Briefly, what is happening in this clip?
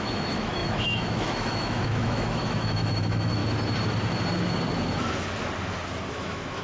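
Street traffic noise.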